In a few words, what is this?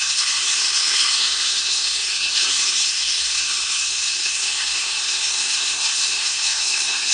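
toy car motor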